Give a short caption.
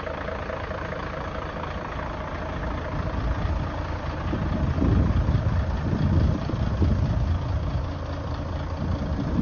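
Mercedes-Benz Actros 1840 MP1 tractor unit's V6 diesel idling steadily.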